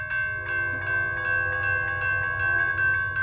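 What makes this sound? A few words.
crossing bell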